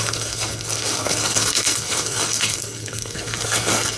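Small clear plastic bag crinkling in the hands as it is opened, with a couple of sharper crackles about two seconds in.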